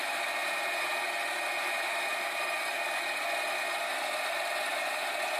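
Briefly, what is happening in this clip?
Metal lathe running steadily with a multi-toned gear and motor whine while a drill in the tailstock chuck bores into a phosphor bronze bar.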